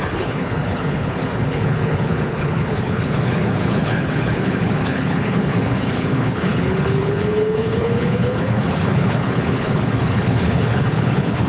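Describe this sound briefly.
Korail 1000-series electric subway train pulling out of a station and gathering speed: a steady rumble of wheels and running gear.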